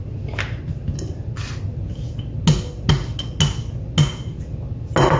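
Wooden rolling pin knocking on a granite countertop while the edges of a square of paratha dough are evened up: four sharp taps about half a second apart, then a louder knock near the end.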